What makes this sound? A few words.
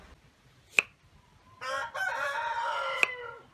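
rooster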